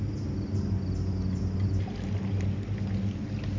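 Bow-mount electric trolling motor running with a steady low hum.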